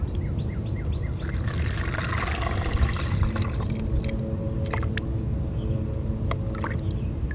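Warm water poured from a glass measuring cup into a plastic tub of glue: a splashing trickle for about a second and a half, starting about one and a half seconds in.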